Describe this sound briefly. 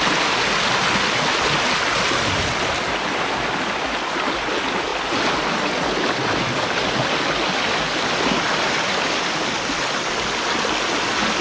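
Fast river current rushing and churning around wading legs: a steady, unbroken rush of water.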